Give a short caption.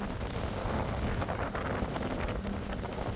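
Motor cruiser's Volvo Penta engine running steadily under way, a low even hum, with wind buffeting the microphone and water rushing past the hull.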